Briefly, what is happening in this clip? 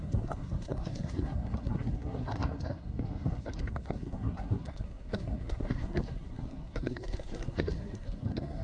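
Mountain bike riding a bumpy dirt trail, with a steady rush of wind on the microphone and frequent rattles and knocks from the bike jolting over the ground.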